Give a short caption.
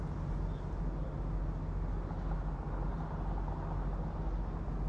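Semi truck's diesel engine idling steadily, a low even rumble with no change in speed.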